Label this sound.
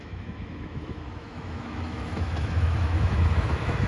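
train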